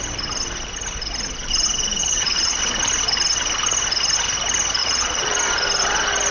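Crickets chirping: a continuous high, pulsing trill, becoming stronger about one and a half seconds in, with short higher chirps repeating steadily over it.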